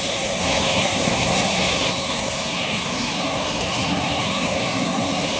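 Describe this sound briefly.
Claas Jaguar 980 self-propelled forage harvester chopping corn and blowing silage into a trailer, with a Fendt 820 tractor running alongside: a loud, steady drone of engines and machinery.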